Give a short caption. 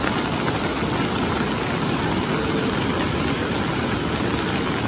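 Steady, even rushing noise of rain outdoors, with a low rumble of wind on the microphone.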